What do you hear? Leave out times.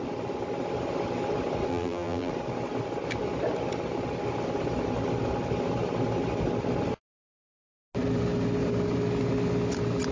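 A steady motor drone with a few faint clicks.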